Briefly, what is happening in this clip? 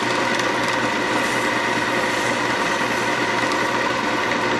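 Wood lathe motor running steadily at speed while 600-grit sandpaper is held to the spinning snakewood pen blank.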